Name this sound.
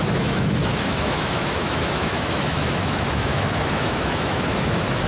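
thunderstorm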